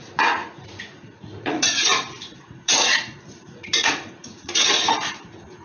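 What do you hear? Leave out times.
A spatula scraping and stirring chopped onions against the bottom and sides of an aluminium pressure cooker, in a dozen or so irregular strokes.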